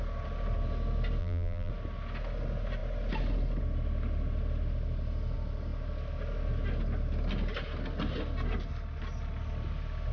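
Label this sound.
mini excavator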